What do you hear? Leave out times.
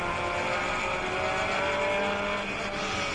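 Race car engine heard onboard, under hard load around a short oval.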